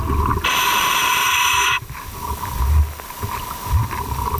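Scuba diver breathing through a full face mask regulator: a hissing inhalation about half a second in that lasts over a second, then a low bubbling rumble of exhalation, with a faint steady tone throughout.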